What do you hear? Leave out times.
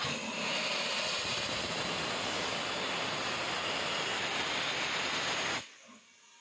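Heritage steam train hissing steadily as its maroon coaches pass.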